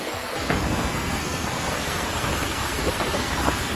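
Strong wind buffeting the microphone in a steady low rumble, over the wash of breaking ocean surf.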